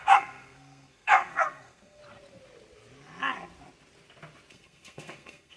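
Puppies barking with sharp yips: two quick pairs of loud barks, the first at the start and the second just over a second in, then a fainter one about three and a half seconds in.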